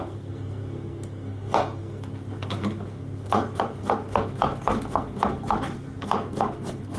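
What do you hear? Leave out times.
Chef's knife chopping zucchini into small dice on a plastic cutting board: a few separate cuts.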